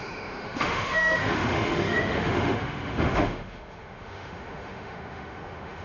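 Sliding passenger doors of a Kintetsu 1021-series train closing at a station stop. A sudden loud rush about half a second in, with two short beeping tones, ends in a thump as the doors shut a little under three and a half seconds in.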